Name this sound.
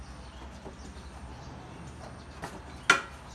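knock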